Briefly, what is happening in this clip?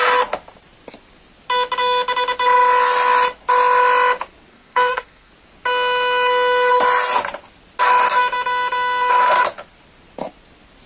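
The electric motor and geared drivetrain of an MN168 RC crawler whining in about seven short bursts of gentle throttle as it crawls over a stack of tyres. It makes a steady high-pitched tone that starts and stops with each throttle blip, the sound of low-rate, low-speed throttle modulation.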